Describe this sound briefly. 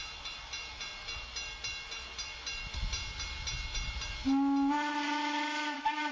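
Steam locomotive working hard with rapid, even exhaust beats.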